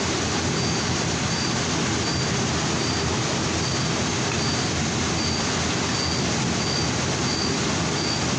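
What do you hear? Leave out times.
Steady rush of a jungle waterfall and rocky stream.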